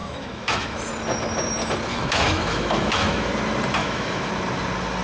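Mack LEU garbage truck running steadily, with a few sudden sharp noises over the engine; the loudest comes about two seconds in.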